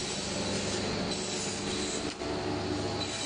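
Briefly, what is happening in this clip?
Machine cutting cassia cinnamon bark to size. It runs continuously with a steady hum and a thin constant high whine over rough scraping and rattling of the bark.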